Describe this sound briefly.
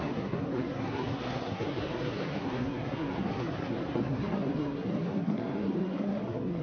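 Wind blowing across the camera microphone: a steady, loud rushing noise.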